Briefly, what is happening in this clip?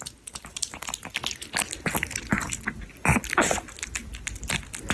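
Small Pomeranian dog chewing and crunching a small treat taken from a hand, in quick irregular clicks and mouth noises.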